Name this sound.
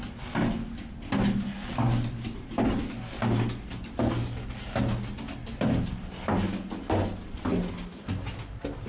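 knocks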